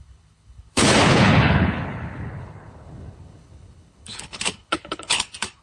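A single shot from a Savage Trophy Predator Hunter bolt-action rifle in .243 Winchester, its report dying away over about two seconds. About three seconds later comes a quick run of sharp metallic clacks as the bolt is worked to eject the spent case and chamber the next round.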